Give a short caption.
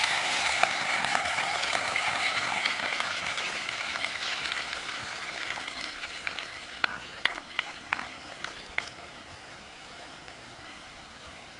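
Chopped green onions and chillies sizzling loudly as they hit hot liquid in a clay pot over a wood fire.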